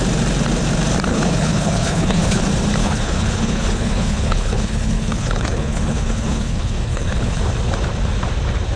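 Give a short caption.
Racing kart engine running at speed, heard from an onboard camera on the kart, loud and continuous with heavy low rumble.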